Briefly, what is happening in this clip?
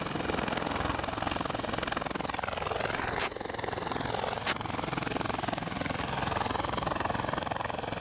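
Helicopter close by with its rotors chopping steadily and its engine running loud: an air ambulance coming in to land.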